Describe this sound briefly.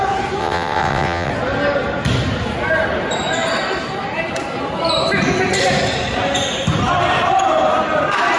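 Volleyball being played in a reverberant gymnasium: sharp ball hits and bounces over steady crowd and player voices.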